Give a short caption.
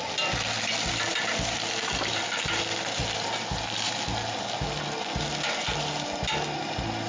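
Battered walleye fillets sizzling in hot oil in a cast-iron skillet, with sharp metal clicks of tongs against the pan as the pieces are turned and lifted, several times.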